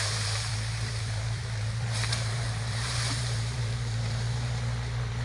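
Tractor engine running steadily while pulling a rotavator: a constant low drone with a steady hiss over it.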